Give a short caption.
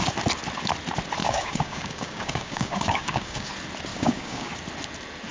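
A dog scuffling and crunching through snow while it paws, mouths and shoves a hard plastic Jolly Ball, giving irregular knocks and crunches.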